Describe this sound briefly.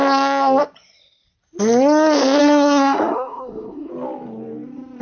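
A person's mouth imitation of a motorcycle engine, a buzzing lip trill.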